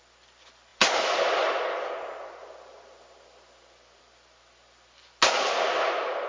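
Two single shots from a Colt Match Target M4A3 rifle, about four seconds apart, each followed by a long echo that fades over about two seconds.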